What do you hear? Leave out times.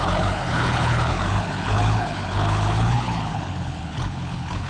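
Kubota M6240 SUH tractor's four-cylinder turbo diesel working under load while pushing and leveling soil, the engine note rising and falling with the load.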